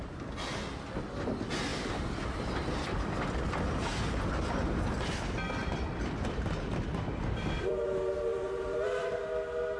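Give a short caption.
A steam-hauled passenger train rolling past: wheels clicking steadily over rail joints.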